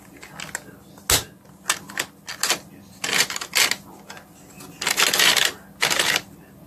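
Lego bricks clicking and tapping as small plastic pieces are handled and pressed onto a build. There are a dozen or so sharp plastic clicks, the loudest just before one and a half seconds in, with a quicker run of clicks around five and a half seconds in.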